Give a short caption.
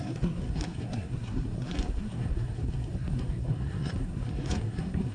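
Bicycle rolling over a rough dirt trail: a steady low rumble of tyre and wind noise, with frequent irregular clicks and rattles as the bike jolts over the bumps.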